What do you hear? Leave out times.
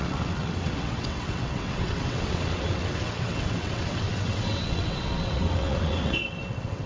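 Road traffic on a rain-wet street: engines running and tyres hissing on wet asphalt, with car horns sounding now and then.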